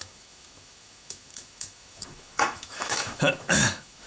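A few light, sharp clicks, then near the end a run of louder breathy, noisy sounds from the person at the microphone.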